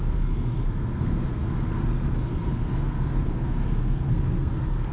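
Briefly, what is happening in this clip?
Steady low road and engine rumble inside a BMW's cabin at motorway cruising speed.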